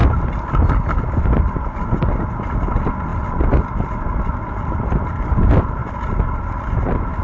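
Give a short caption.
Wind buffeting the microphone of a bicycle's handlebar camera, over tyre noise on a wet, muddy road, with occasional knocks as the bike hits bumps.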